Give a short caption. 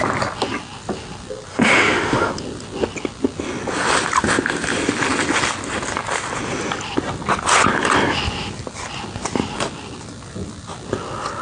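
Close-miked eating sounds: a person biting and chewing fast food.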